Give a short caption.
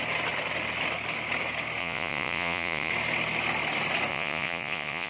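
Tractor diesel engine running under load, driving a tractor-mounted chain trencher whose cutting chain churns through soil as it digs a trench. The sound is steady and continuous throughout.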